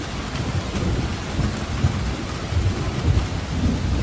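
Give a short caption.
Steady rain hissing.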